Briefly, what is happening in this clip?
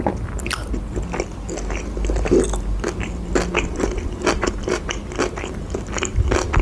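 Close-miked chewing of a mouthful of salmon-topped Philadelphia sushi roll: a steady run of small, irregular wet clicks and soft crunches.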